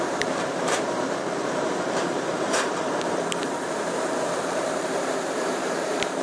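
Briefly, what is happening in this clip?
Plaquemine ferry under way on the Mississippi: a steady, loud rumble of engine and rushing water, with a few faint clicks.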